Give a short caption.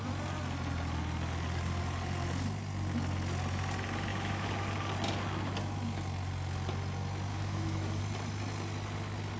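Takeuchi TB135 mini excavator's diesel engine running steadily at working speed, with a fainter whine from the hydraulics that rises and falls as the arm and bucket move.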